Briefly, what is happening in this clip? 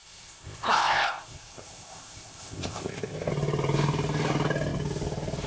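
African elephants calling at close range.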